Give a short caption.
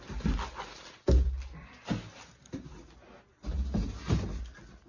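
Cardboard box flaps and packing being handled, and a plastic bag crinkling as it is pulled off a speaker cabinet, with several dull thumps.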